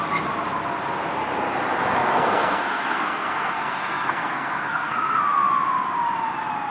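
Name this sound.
siren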